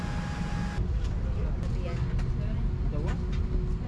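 Steady low noise of a Boeing 787 Dreamliner's passenger cabin, the air-conditioning and ventilation running, with faint passenger voices and a few light clicks.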